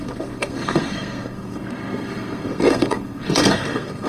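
Light taps and handling noises of a cardboard trading-card box being lifted and turned over in the hands, with a sharper knock about three and a half seconds in.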